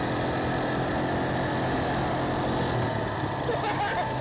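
Quad bike (ATV) engine running steadily at riding speed, loud and close as heard from on board a moving vehicle.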